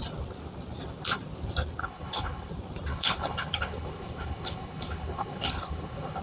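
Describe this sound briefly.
Close-up eating sounds.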